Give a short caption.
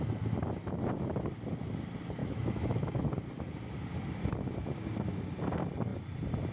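Motorcycle engine running while riding, mixed with wind buffeting the microphone.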